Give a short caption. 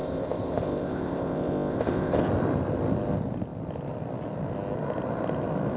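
Military turboprop aircraft flying overhead: a steady drone of engines and propellers.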